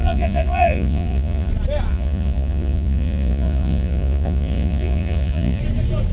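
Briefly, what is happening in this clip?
1979 VW Golf GTI race car's four-cylinder engine idling steadily, a constant low rumble heard from inside the cabin, with indistinct voices over it now and then.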